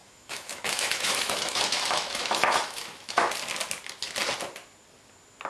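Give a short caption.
Pegs and glass marbles clicking and knocking on a wooden peg-solitaire board as they are lifted out of and set into its holes.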